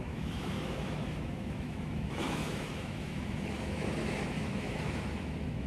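Wind buffeting the microphone over the steady wash of the sea, a low rumbling noise with one stronger gust about two and a half seconds in.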